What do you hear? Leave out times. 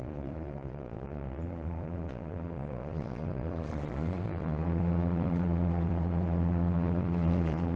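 Volvo 7000A articulated city bus's Volvo D7C six-cylinder diesel engine and ZF 5HP592 automatic gearbox running with a steady hum.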